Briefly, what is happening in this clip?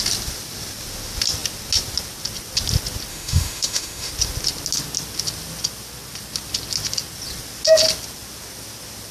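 Jackdaw pecking at seed and peanuts on paving stones: a scatter of light taps and clicks.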